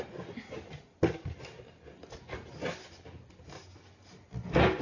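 Light scraping and small knocks of wood on wood as a footstool's wooden base panel is slid into the grooves of its side supports, with one sharper knock about a second in.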